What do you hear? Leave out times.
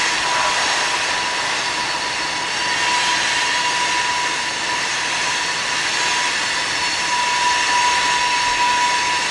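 Loaded coal hopper cars rolling around a curve, their wheel flanges squealing against the rail over the running noise of the passing train. The squeal is loud and steady, a high tone with several higher ringing tones above it. It is the squeal of flanges on dry rails that want greasing.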